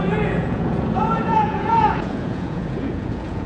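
Two long shouted calls from a voice, the second about half a second in, over the low steady hum of vehicle engines.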